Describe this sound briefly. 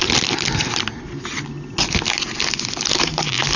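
Clear plastic and silver foil wrapping of a Topps Tier One trading card pack crinkling as it is crumpled by hand. The crackling comes in two spells.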